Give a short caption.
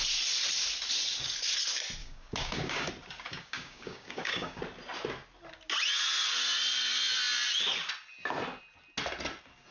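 Cordless circular saw cutting wooden floorboards.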